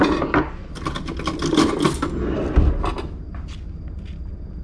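Stainless cutlery clinking and rattling in a kitchen drawer's wire organizer as a fork is picked out, with one dull thump about three seconds in, then a few light clicks.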